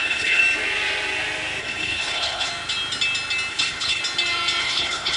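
Train sounds: a held, horn-like tone in the first half, then a quick, even clicking of about four clicks a second, like wheels passing over rail joints.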